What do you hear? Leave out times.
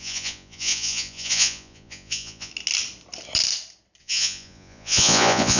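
Plastic clicking and ratcheting from a Beyblade launcher as a top is fitted on and the ripcord fed in, in a string of short bursts.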